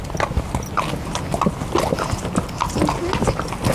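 A pony's hooves stepping on a hard path and gravel as it is led at a walk, with a person's footsteps: faint, irregular clicks and knocks, several a second.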